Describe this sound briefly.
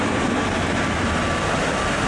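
Tatra T1 tram passing close by: wheels rolling on the rails with a steady low motor hum.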